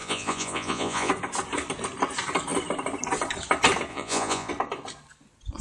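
A small engine running with a fast, even rattle, dying away about five seconds in, followed by a couple of low thumps near the end.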